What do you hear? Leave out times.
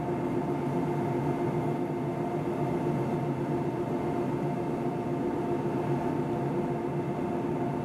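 Stationary 485-series electric train idling at the platform.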